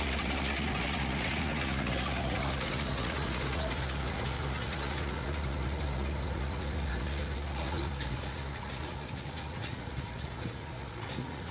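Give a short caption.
Alishan Forest Railway SL-25 geared Shay steam locomotive and its train: a steady low rumble.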